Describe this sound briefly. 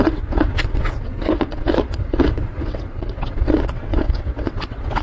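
Close-miked eating: a person chewing, with a dense, irregular run of wet mouth clicks and small crunches.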